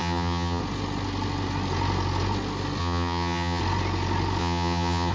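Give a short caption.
JCB 3DX Xtra backhoe loader's four-cylinder diesel engine running steadily with a low hum while the machine works in deep mud. The note drops briefly and picks up again a few times as the backhoe arm moves.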